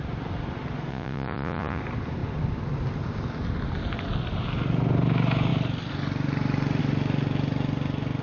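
A motor running steadily with a low, even hum, louder from about five seconds in.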